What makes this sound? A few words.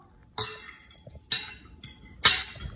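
cat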